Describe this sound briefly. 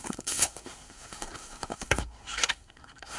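Tearing and crinkling as a small cardboard Funko Mystery Minis box is picked open by hand, its seal peeled and the top flap pulled.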